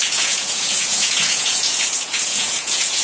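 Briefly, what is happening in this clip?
Heavy rain falling on flooded ground and puddles: a steady, even hiss made of countless small drop hits.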